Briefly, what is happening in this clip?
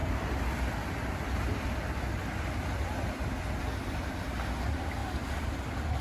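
Motorboats running on the canal below, a steady engine drone and wake wash, with wind rumbling on the microphone and indistinct voices.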